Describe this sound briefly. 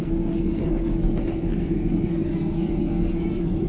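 Jet airliner cabin noise during the landing roll, spoilers deployed: a steady rumble of engines and wheels on the runway, with a constant low hum.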